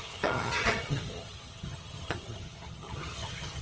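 A spatula stirring and scraping peas through a sizzling masala in a kadhai. Metal clinks sound about half a second to a second in, with single clicks later.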